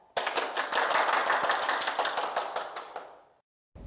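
A fast, dense run of sharp clicks begins suddenly and fades away over about three seconds.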